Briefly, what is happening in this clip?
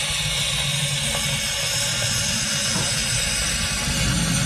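15-inch gauge Pacific steam locomotive Green Goddess standing in steam, hissing steadily.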